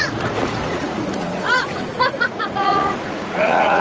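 A child's high-pitched shout right at the start, then more short high calls and squeals from children, over the steady splashing and churning of wave-pool water.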